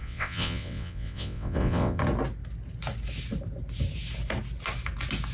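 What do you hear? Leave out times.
A sheet of printer paper being folded into a paper airplane by hand: irregular crackles and rustles as the layers are pressed together and fingers run along the creases.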